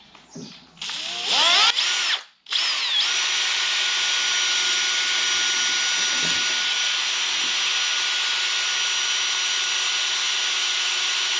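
Drill set to slow, spinning a paint-stirrer paddle in a can of paint. It starts about a second in, revving up and down a few times, stops briefly, then runs at a steady speed.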